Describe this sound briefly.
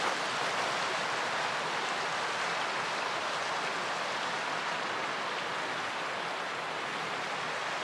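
Steady rushing of a creek flowing over rocks, an even hiss without pitch, with a few faint knocks.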